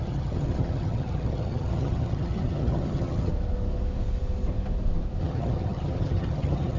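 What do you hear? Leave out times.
Bizon BS Z110 combine harvester running steadily at work, heard from inside its cab: a loud, even rumble of engine and threshing machinery, with a steady whine over it.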